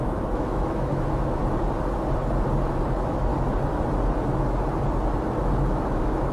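Steady drone of a car on the move: engine hum and road noise, even throughout.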